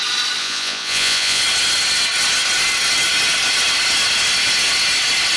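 Steady whirring hiss of coir-spinning ratts (spinning wheels) twisting coir fibre into yarn. The sound shifts abruptly about half a second in.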